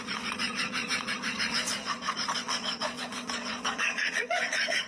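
A pet's paws scratching fast at fabric and bedding: a rapid, even run of rasping strokes, several a second. A faint steady hum lies under it.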